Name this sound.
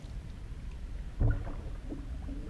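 kayak paddle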